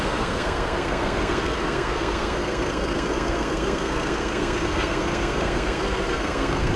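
A car engine running steadily, a low, even drone that holds without revving.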